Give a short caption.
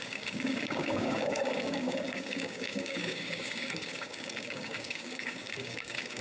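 Underwater sound picked up through a diving camera's housing: a steady dense crackle of sharp clicks.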